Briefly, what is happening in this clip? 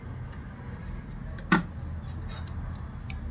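Sharp clicks and taps from hands working backlight wire connectors into an LCD monitor's sheet-metal chassis.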